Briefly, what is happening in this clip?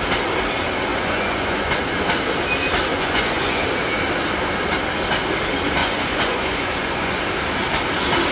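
Long train of loaded coal wagons rolling past, its wheels clicking over the rail joints again and again through a steady rolling rumble.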